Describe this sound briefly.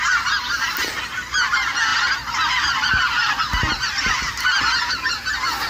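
A large migrating flock of greater white-fronted geese (specklebellies) calling overhead: a continuous, faint chorus of many overlapping high calls.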